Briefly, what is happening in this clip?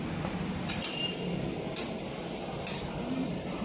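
Metal spatula stirring dry-roasting sesame seeds in a metal kadhai, with irregular sharp clinks as it scrapes and knocks against the pan, about ten in all.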